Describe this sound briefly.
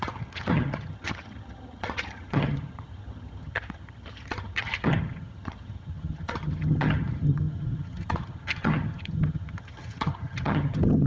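A tennis ball being hit hard against a practice wall in a continuous rally: sharp pops of the racket strings striking the ball, alternating with thuds of the ball hitting the wall and bouncing on the hard court, in a steady repeating rhythm.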